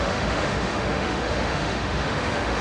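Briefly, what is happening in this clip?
Freight train of loaded crude-oil tank cars rolling past at close range: a steady rumble and clatter of steel wheels on the rails.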